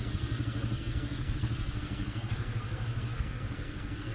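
A street vehicle's engine running steadily at low revs, loud and low-pitched.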